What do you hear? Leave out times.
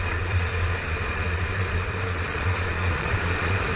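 Yamaha FZ6R's 600 cc inline-four engine running at a steady cruise under wind and road noise.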